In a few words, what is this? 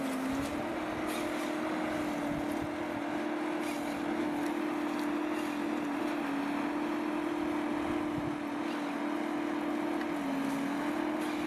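forest harvester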